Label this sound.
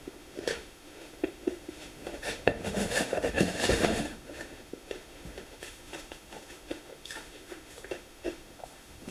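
ice crunching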